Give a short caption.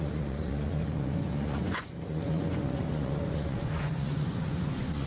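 A steady low engine hum runs loudly throughout.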